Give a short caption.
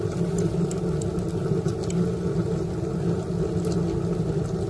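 Homemade rocket-style wood stove burning hard: a steady low roar of draft air pulled through the feed box and up the chimney, with scattered faint crackles from the burning wood.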